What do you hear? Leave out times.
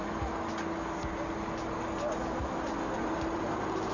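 Steady road traffic on a busy multi-lane highway.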